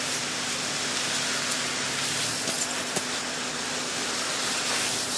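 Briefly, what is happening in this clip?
Steady street noise of road traffic.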